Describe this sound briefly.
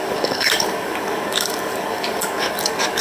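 Close-up mouth sounds of a man chewing pickled herring and boiled potato: soft wet chewing with scattered small clicks.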